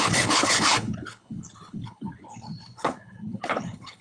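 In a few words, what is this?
handsaw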